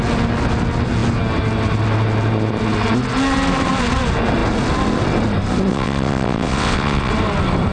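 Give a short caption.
DJI Phantom quadcopter's electric motors and propellers whining, heard up close from a camera mounted on the drone itself. The pitch keeps rising and falling as the throttle changes.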